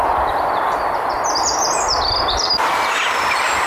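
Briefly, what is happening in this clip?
Birds chirping over a steady rushing noise.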